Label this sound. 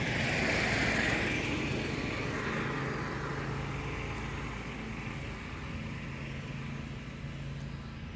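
lawn mower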